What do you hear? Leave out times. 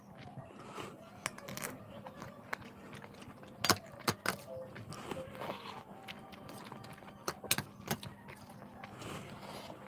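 Crisp sago papad crunched between the teeth close to the microphone, in irregular sharp snaps and crackles with quieter chewing between.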